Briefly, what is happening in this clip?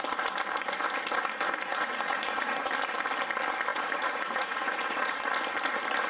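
Theatre audience applauding.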